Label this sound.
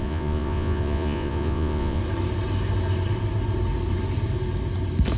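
freight train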